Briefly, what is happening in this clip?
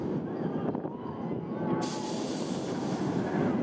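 Kingda Ka steel roller coaster train plunging down its vertical drop.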